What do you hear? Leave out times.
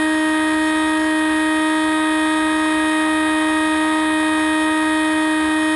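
Hawk Sky electric RC plane's brushless motor and propeller whining at a steady high pitch, heard close up from a camera on the plane.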